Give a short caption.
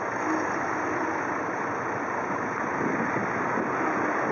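Freight train of open wagons rolling slowly over a level crossing: a steady rumble of wheels on rail.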